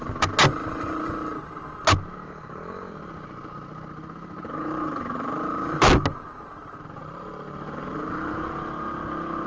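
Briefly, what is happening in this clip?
Dirt bike engine being ridden over rough trail, its pitch rising and falling as the throttle opens and closes. Several sharp knocks, the loudest sounds here, come as the bike hits bumps.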